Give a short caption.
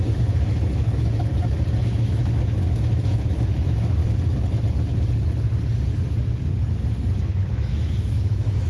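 An engine running steadily, a loud low drone that holds even throughout.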